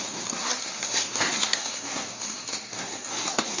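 Plastic wrapping film of a toilet-paper multipack crinkling quietly as a hand pulls at it to open it along its perforation, with a few soft crackles.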